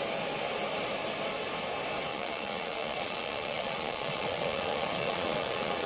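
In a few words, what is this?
model jet turbine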